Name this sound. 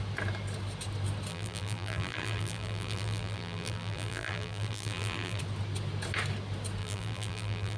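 cardboard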